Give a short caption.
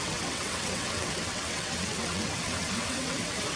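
Steady, even rushing noise, like running water, with no distinct events.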